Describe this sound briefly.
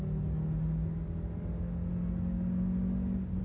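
Fiat Stilo Abarth's 2.4-litre 20-valve five-cylinder engine driven on track.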